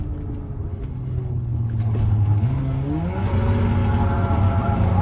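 Hyundai Coupe's engine pulling under load, a steady drone whose pitch climbs quickly about two and a half seconds in and then holds higher and a little louder.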